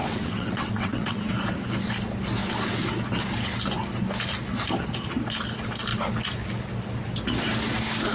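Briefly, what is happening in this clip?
Close-miked eating sounds of chicken biryani being eaten by hand: chewing, lip smacks and many soft clicks, with a steady low hum underneath.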